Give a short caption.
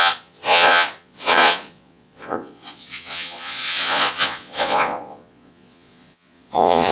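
Chef's knife cutting peeled raw potatoes on an end-grain wooden cutting board: crisp slices through the potato, each ending in a knock of the blade on the wood.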